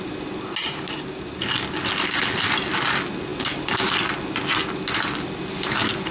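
A metal spoon clinks sharply once against a glass cereal bowl about half a second in. It then scrapes and clicks around the bowl in an irregular run, scooping oat cereal squares in milk.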